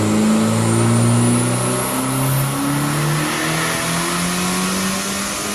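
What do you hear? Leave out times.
Nissan SR20DET turbocharged inline-four on a chassis dyno making a full-throttle pull.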